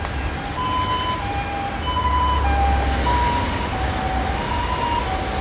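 Two-tone emergency-vehicle siren alternating between a higher and a lower note about every half second, over a low, steady traffic rumble.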